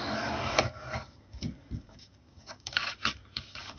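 Craft knife drawn along a steel ruler through a stack of thick grey board: one long scraping stroke for about the first second, then a few short scratches and light ticks. The cut is not getting through, and the blade is thought to be a bit blunt, so several passes are needed.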